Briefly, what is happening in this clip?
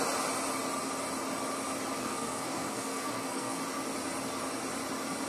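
Machine-shop motors running with a steady whir and hum.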